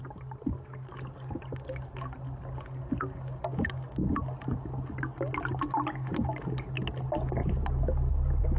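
A faint steady low hum with scattered clicks and crackles throughout. A deep rumble swells in about seven seconds in and grows louder to the end.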